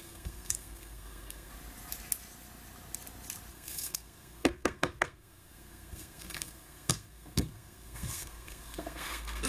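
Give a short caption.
Rigid plastic card toploaders being handled and stacked on a table.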